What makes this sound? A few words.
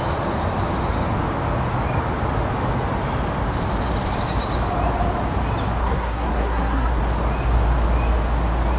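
songbird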